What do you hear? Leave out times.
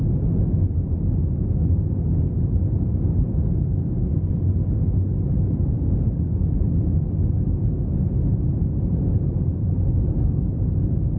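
Steady low rumble inside an Airbus A321-200's cabin, from the engines and airframe as the airliner taxis on the ground.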